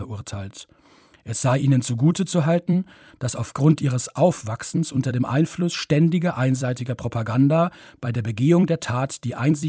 zwischen kalte kueche und tettau - am weg
Produktion: Deutschlandradio Kultur/Norddeutscher Rundfunk 2009
18 August 2009, ~17:00